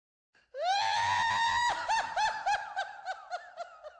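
A very high-pitched shrieking laugh starts just under a second in. It begins with a held, rising squeal for about a second, then breaks into a run of quick 'ha' pulses that slow down and fade.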